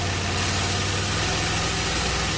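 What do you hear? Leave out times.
DeLorean DMC-12's PRV V6 engine idling steadily as it warms up.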